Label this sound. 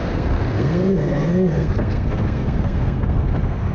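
dirt bike engine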